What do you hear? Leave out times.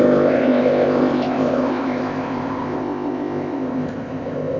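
2016 Cadillac ATS-V's twin-turbo 3.6-litre V6 making a full-throttle drag-strip pass. Early on the engine revs up and back down.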